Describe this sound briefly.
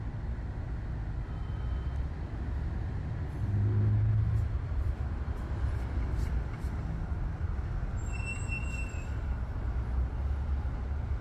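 Fire engine's diesel engine rumbling as the truck pulls away and drives off down the street, with road traffic noise.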